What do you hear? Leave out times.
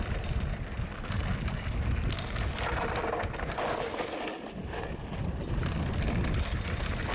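Wind buffeting the microphone and a mountain bike's tyres rolling over a bumpy dirt trail during a fast downhill run, with the bike rattling.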